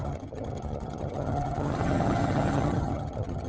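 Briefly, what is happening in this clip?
Sewing machine stitching a quarter-inch seam through cotton quilt pieces with a fast, even rattle.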